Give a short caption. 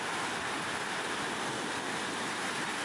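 Heavy ocean surf breaking and washing over black lava rocks: a steady, dense rush of white water that keeps an even loudness throughout.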